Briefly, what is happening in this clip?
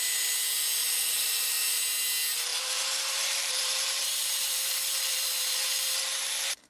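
An electric power tool cutting a steel bar into short pieces: a harsh cutting noise over a steady motor whine.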